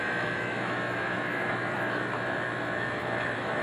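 Corded electric hair clippers with a number two guard running with a steady buzz while blending hair on a mannequin head.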